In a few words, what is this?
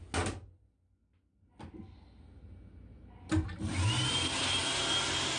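toilet and faucet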